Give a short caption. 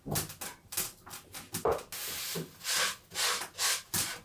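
A steady run of short knocks, clicks and rubbing from kitchen work: raw meat slices being handled and laid on plates, and dishes and pots being set down.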